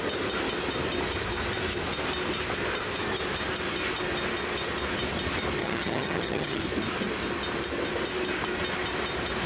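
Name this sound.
freight train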